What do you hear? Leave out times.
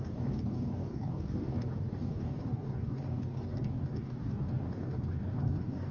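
Car driving steadily along a gravel road, heard from inside the cabin: a constant low rumble of engine and tyres, with a fine crunching hiss from the gravel.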